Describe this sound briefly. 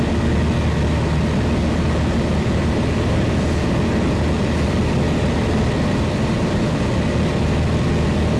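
Single-engine light airplane's piston engine and propeller at cruise, heard from inside the cockpit: a loud, steady drone with a strong low hum.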